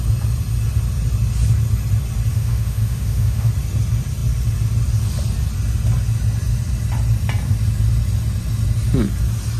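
Atmospheric gas water heater's main burner firing, freshly relit: a steady low rumble of the gas flame.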